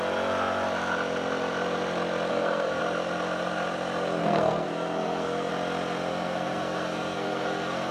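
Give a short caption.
DeWalt 20V XR cordless brushless jigsaw (DCS334) with its blade set to orbital action 1, running at speed as it saws through a thick wooden board along a curved line. It starts suddenly and holds a steady whine.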